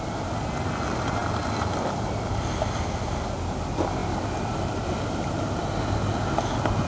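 A car driving slowly and turning toward the microphone, its engine and tyres heard over steady wind noise on the microphone.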